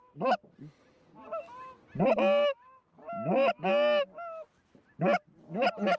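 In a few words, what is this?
goose call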